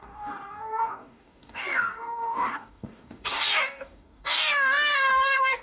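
A kitten meowing: about four long, drawn-out calls, the loudest and longest near the end with a wavering pitch.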